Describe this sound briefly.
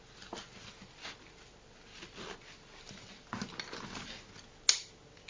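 Handling noises from an insulated food delivery backpack: nylon fabric and webbing straps rustling as the bag is turned and its straps are moved.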